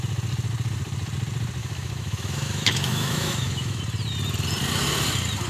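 KTM Duke motorcycle engine idling steadily, with a single sharp click about two and a half seconds in.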